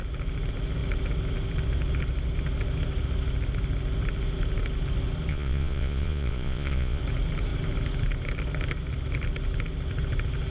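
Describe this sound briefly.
Helicopter in flight heard from inside the cabin: a loud, steady drone of engine and rotor, with a few steady tones over a deep rumble.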